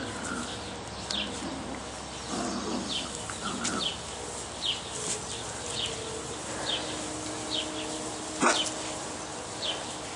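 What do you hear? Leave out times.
Mini dachshund puppies playing.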